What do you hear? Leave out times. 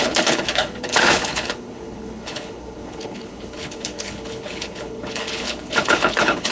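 Knife sawing through the crispy skin of a baked chicken breast and scraping on the foil-lined pan.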